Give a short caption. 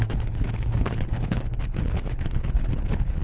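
A car driving, heard on board: a steady low engine drone with wind buffeting the microphone.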